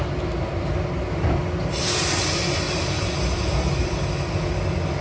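SEPTA Broad Street Line subway train running through a station: a steady low rumble of wheels on rail, with a knock at the start and a sudden hiss of air about two seconds in that slowly fades.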